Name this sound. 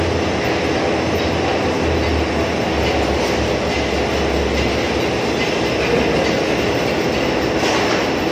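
construction site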